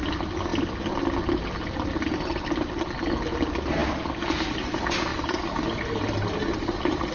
Rue Saint-Mary, Orcet, France - Fontaine devant l'église
20 September 2010